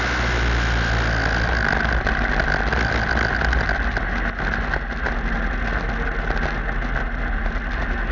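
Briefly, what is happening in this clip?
A junior dragster's single-cylinder engine runs.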